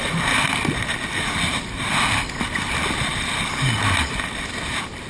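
Kayak paddle strokes: the blade of a double-bladed paddle dipping into the water with a short splash every second and a half or so, over the steady wash of water.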